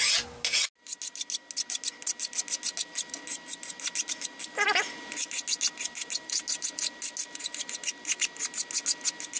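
Hand file chamfering the sharp corner of a small metal plate held in the hand, in quick short rasping strokes, several a second, with the first strokes loudest. A brief squeak sounds about four and a half seconds in.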